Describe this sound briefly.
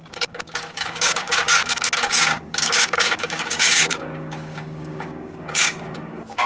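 Hand socket ratchet turning bolts on a truck's underbody cross brace.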